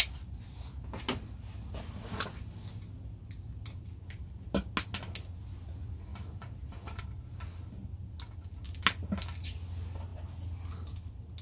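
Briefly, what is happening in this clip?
Diagonal cutters snipping and working thin insulated wire: short, sharp clicks and snips in small clusters, over a low steady hum.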